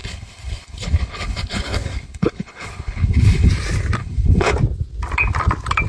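Hands rubbing and handling a plastic bucket over a metal tray: irregular clicks, scrapes and knocks, with one sharper knock near four and a half seconds in and a few brief metallic clicks just after.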